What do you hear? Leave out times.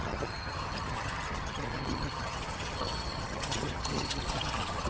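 Steady rush of a strong current moving around the kayak.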